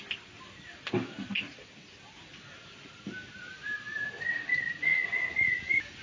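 A thin whistling tone that slowly rises in pitch through the second half and holds near the end, after a couple of short knocks.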